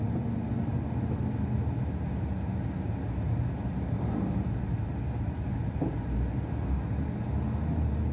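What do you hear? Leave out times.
A truck's engine drones steadily, heard from inside the cab while cruising on the highway.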